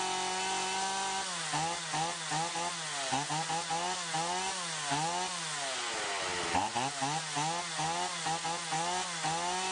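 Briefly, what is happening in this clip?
Small two-stroke chainsaw pull-started: three pulls of the starter cord that don't catch.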